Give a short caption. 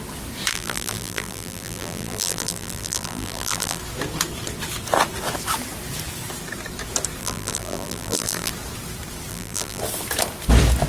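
Scattered light clicks and rattles of a screwdriver and wire connectors being handled against an air-conditioner condenser's sheet-metal panel while its control wiring is reconnected.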